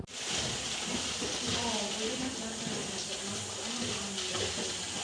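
Water splashing steadily as swimmers kick across a swimming pool, a continuous hiss that starts abruptly under half a second in.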